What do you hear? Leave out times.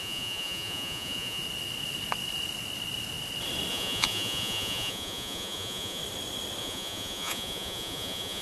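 Insects, crickets, trilling steadily at a high pitch.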